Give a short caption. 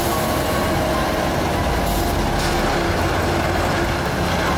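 Plasser & Theurer 08-16 multi-tie tamping machine working on ballast track: its engine and hydraulics run steadily.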